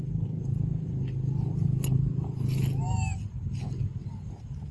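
A short, high, rising-and-falling squeak, twice in quick succession about three seconds in, from a baby macaque. It sits over a steady low rumble.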